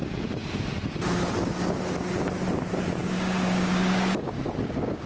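Wind buffeting the microphone with a low, gusty rumble. About a second in, a steady machine hum with a hiss comes in, then cuts off abruptly near the end.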